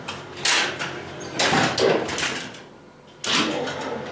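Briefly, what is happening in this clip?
Commercial glass door's push-bar latch clacking and the door rattling as it is pushed open and swings.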